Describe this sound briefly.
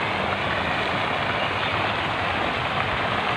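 A lake fountain's spray splashing steadily into the water, an even rushing hiss that does not change.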